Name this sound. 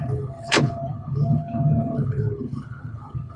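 heavy machinery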